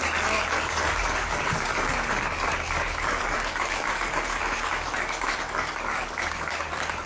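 A crowd of people applauding with steady clapping that eases slightly toward the end.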